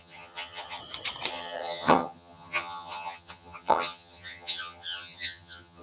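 Crinkling and tearing of a small chocolate's paper wrapper as it is unwrapped by hand: a run of sharp crackles and clicks, with two louder snaps about two and four seconds in.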